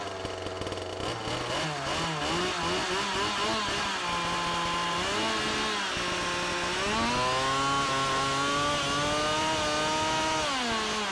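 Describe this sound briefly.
Carson Comanche's small two-stroke model engine with a tuned pipe, running just after a cold start.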